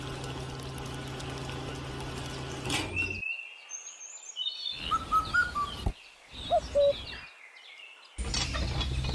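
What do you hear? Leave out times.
A small electric motor.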